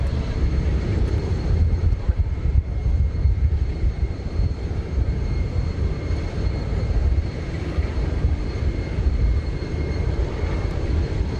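Parked Boeing 747-400 jet airliner running: a steady high whine over a low rumble.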